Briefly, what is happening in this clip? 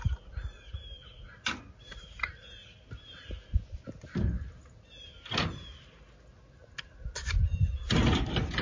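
Plastic squeeze-and-measure jug of permethrin concentrate being handled and squeezed, giving scattered knocks and clunks.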